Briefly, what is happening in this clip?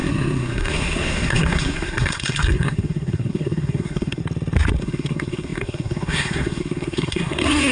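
Kawasaki KX450F single-cylinder four-stroke motocross engine running, its revs rising and falling with the throttle.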